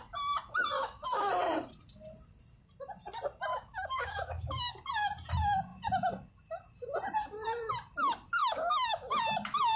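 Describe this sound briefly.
A litter of young puppies whining and yipping: many short, high cries that bend up and down, several pups at once.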